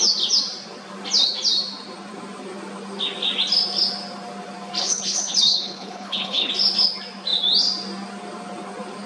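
White-browed wagtail singing: short phrases of quick, high, mostly falling whistled notes, one phrase every second or two.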